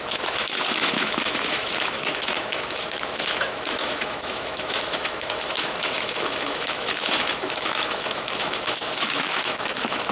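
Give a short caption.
Chihuahua puppies scrambling and wrestling on a padded fabric dog bed: rustling and scratching of the bedding in irregular bursts.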